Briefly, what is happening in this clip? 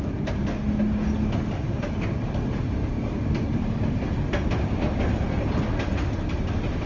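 Baltimore Transit air-electric PCC streetcar No. 7407 running along the track, heard from inside the operator's cab: a steady rumble of wheels and running gear, with scattered clicks as the wheels pass over rail joints.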